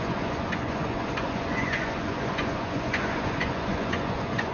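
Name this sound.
computer mouse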